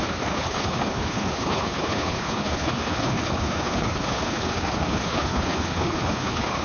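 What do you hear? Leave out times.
Fountain water splashing: a steady rush from the cascade over the stone basin and the tall jet falling back into the pool, with a low rumble of city traffic underneath.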